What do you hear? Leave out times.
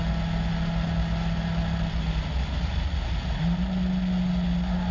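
Caterham Seven's 2.3-litre Ford Duratec four-cylinder racing engine running hard under load. Its pitch holds steady and climbs slowly.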